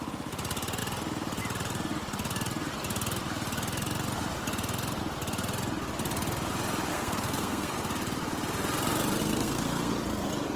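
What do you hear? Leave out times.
Small engine of a motorized rail skate (a light rail trolley) running steadily as the trolley rolls along the track.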